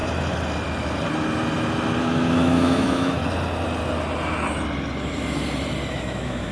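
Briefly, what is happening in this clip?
Motorcycle engine heard from the rider's helmet on a race track, running through the laps with wind noise.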